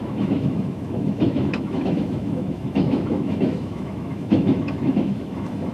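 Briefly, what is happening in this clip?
Rossiya 001M passenger train running along the Trans-Siberian line, heard from inside a carriage.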